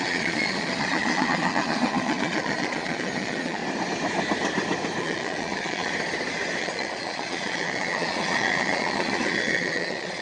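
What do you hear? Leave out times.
Freight train of hopper, box and tank cars rolling past at close range.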